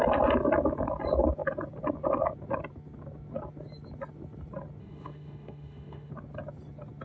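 Water splashing and slapping against a moving boat's hull, loudest and most broken up in the first three seconds, then smaller irregular splashes over a steady low hum.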